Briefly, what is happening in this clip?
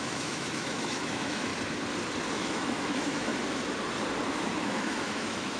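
Canadian Pacific intermodal freight train passing at speed, with double-stacked container cars giving a steady rumble and wheel-on-rail clatter.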